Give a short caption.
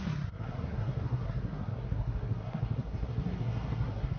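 Busy street noise: motorcycle and scooter engines passing, with people talking.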